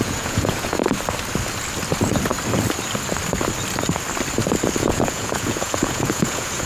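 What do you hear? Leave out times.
Light rain, scattered drops ticking irregularly, over a steady high-pitched trill.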